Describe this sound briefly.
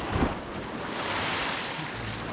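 Sea waves washing against the rocks of a shore ledge, with wind buffeting the microphone.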